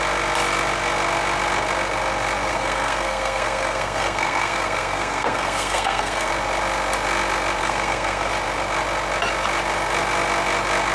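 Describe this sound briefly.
Metal spatulas scraping and spreading dragon fruit ice cream mixture across a frozen steel cold plate, with a few sharp clicks of metal on metal.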